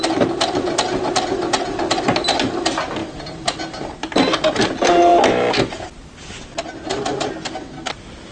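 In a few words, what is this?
sewing machine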